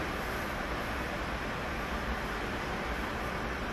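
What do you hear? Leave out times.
Steady, loud rushing background noise with a strong low rumble, even throughout, with no distinct knocks or thuds.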